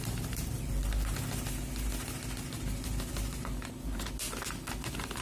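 Plastic packet of rice flour crinkling as it is tipped into a steel measuring cup, with many scattered light clicks and ticks.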